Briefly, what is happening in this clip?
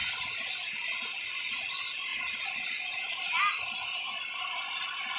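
Waterfall plunging into a pool.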